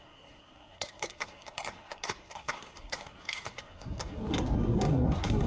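Sharp, irregular ticks of airsoft pistol shots and BB hits, about three or four a second. From about two-thirds of the way in they give way to louder, rhythmic footfalls and gear rustle as the player runs.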